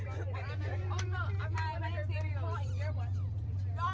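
Several women's voices talking and exclaiming over one another inside a coach bus, over the bus engine's steady low drone.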